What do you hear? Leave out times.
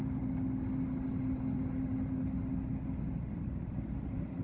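JCB 205 excavator's diesel engine running steadily under digging load.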